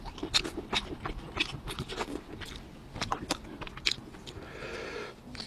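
Close-miked eating of braised rabbit head: faint crunches, clicks and wet mouth sounds as pieces are bitten, chewed and pulled from the bone.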